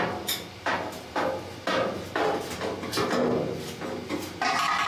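Knocks and clanks of metal parts as the sheet-metal cabinet of a vintage Maytag dryer is worked loose, roughly two a second, then a longer, louder grating rattle near the end.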